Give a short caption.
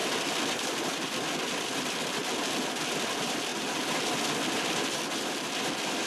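Hail and heavy rain pelting a car's roof and windshield, heard from inside the cab: a loud, steady, dense clatter of small impacts.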